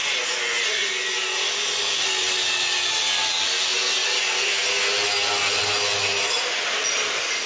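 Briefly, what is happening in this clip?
Angle grinder with a cut-off wheel cutting through a steel tube, running steadily under load with its pitch wavering as the wheel bites.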